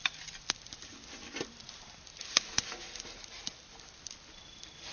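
Wood fire crackling, with scattered sharp pops and clicks, some likely from a small metal char cloth tin being handled.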